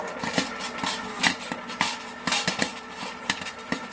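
Popcorn kernels popping in hot oil in the heated kettle of a Nostalgia vintage popcorn cart: irregular sharp pops, several a second, over the cart's steady hum. This is the start of popping, the first kernels bursting in the preheated kettle.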